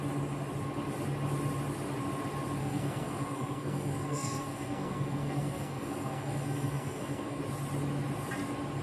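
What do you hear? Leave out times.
Steady loud hum of factory spray-booth machinery.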